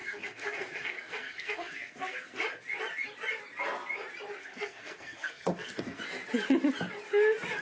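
Ducks peeping continuously in a rapid chatter of high, short calls. A few louder, lower sounds break in near the end.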